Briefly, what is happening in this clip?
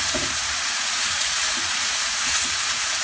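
Chopped onion, leek, carrot and grated zucchini sizzling in oil in a frying pan, stirred with a wooden spatula that scrapes and taps the pan now and then.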